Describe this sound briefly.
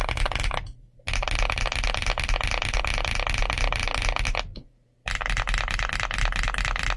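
Typing on a Marvo x ColorReco A75 low-profile mechanical keyboard with Kailh White Peach low-profile switches.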